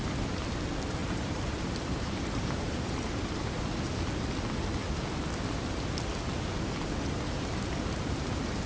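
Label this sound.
rain noise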